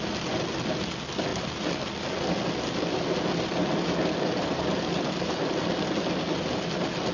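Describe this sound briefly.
Steady rain falling, an even wash of rain on surfaces with no break.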